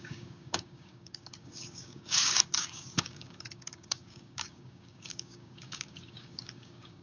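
Knocks, footsteps and sneaker scuffs on a hardwood floor right next to the microphone, with one louder scrape about two seconds in, over a steady low hum.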